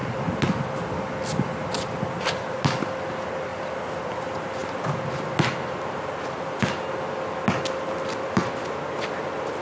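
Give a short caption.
Basketball bouncing on an asphalt court during free-throw shooting.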